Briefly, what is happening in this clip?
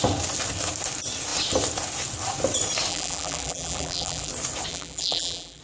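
A spatula stirring a thick mango halwa mixture in a non-stick pan, scraping and knocking on the pan in irregular sharp clicks and taps.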